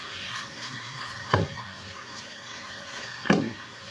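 Kangkong (water spinach) stir-frying in a hot pan while it is tossed with two wooden spoons: a steady sizzle with light rustling of the leaves, and two sharp knocks of a wooden spoon against the pan, about one and three seconds in.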